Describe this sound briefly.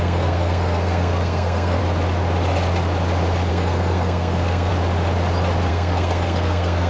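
Tractor engine running steadily under load, driving an old Bearcat flail chopper through a stand of green hay. A loud, even low drone, with the rush of the chopper's rotor and blower over it.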